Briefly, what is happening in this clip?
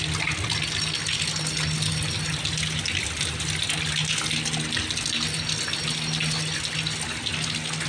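Heavy rain pattering and splashing on flooded ground, with a steady low hum underneath.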